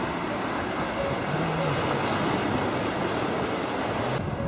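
Sea waves washing against a rocky shore, a steady rushing, with wind buffeting the microphone. The rush drops off suddenly near the end.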